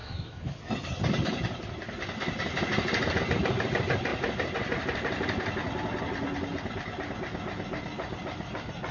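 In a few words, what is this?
steam engine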